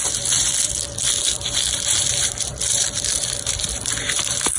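Plastic wrapping crinkling and rustling in the hands as a small cosmetic item is unwrapped, in irregular crackles.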